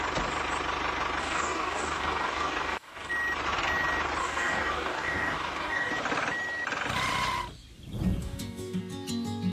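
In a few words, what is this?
toy motor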